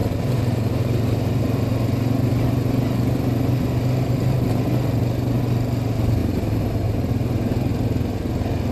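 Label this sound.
ATV engine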